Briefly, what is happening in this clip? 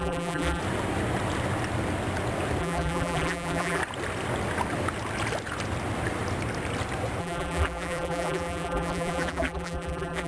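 Coastal motor ship's diesel engine running with a steady low hum as it passes close by, over a continuous rush of water along the hull.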